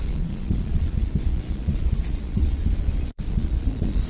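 Marker pen writing on a whiteboard: faint, irregular short strokes as characters are written.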